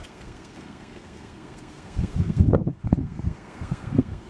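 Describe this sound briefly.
Chocolate Labrador puppies whimpering and yipping.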